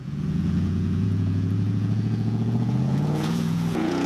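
Pickup truck engine revving, its pitch climbing steadily over a few seconds; about four seconds in it jumps abruptly to a higher rev.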